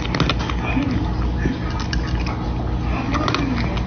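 Orange tabby cat crunching dry kibble, with two sharper crunches, one about half a second in and one about three and a half seconds in, and fainter chewing between them.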